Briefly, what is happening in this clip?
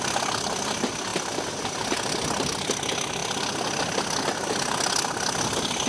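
Class 37 diesel locomotive's English Electric 12-cylinder turbocharged engine working under power on the move.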